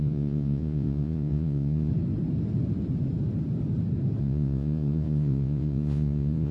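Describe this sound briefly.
Jet airliner's engines at takeoff thrust, heard inside the cabin from a window seat over the wing: a loud, steady, deep roar through the takeoff roll and climb-out after liftoff.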